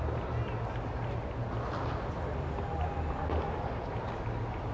fiesta de san juan, barceloneta
fiesta de san juan
24 June 2010, 02:39